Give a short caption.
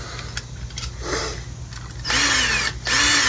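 Cordless drill boring a pilot hole through a steel vehicle frame with a twist bit.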